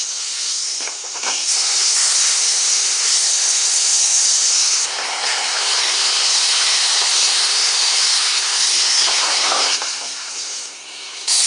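Self-service car wash high-pressure wand spraying water onto a seatbelt and car door, a steady hiss. It starts about one and a half seconds in, falters briefly midway, stops near the end and starts again just before the close.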